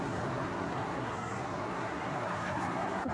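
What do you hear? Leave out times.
Steady outdoor rumble of distant road traffic.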